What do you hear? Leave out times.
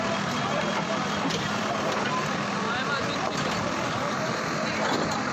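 Backhoe loader's diesel engine running with a steady hum while it scoops rubble, under the chatter of a crowd.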